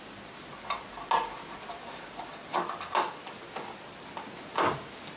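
Handling clicks and small knocks as a plastic clip is fitted onto a solid-state drive and the drive is set into a laptop's drive bay: about five short, sharp clicks, the loudest about a second and a half, three and four and a half seconds in.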